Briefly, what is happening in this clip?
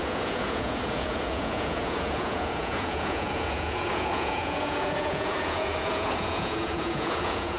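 A Kintetsu 9820 series electric train running along an underground station platform: steady rolling noise with wheels clattering over rail joints, echoing in the enclosed station.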